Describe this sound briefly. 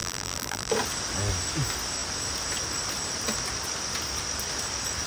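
Steady high-pitched drone of insects such as crickets.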